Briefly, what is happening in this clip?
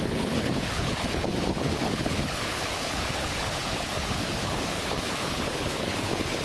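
Surf breaking and washing over a sandy beach in a steady rush, with wind buffeting the microphone.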